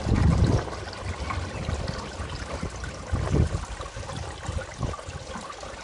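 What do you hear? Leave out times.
Water trickling steadily into a garden fish pond.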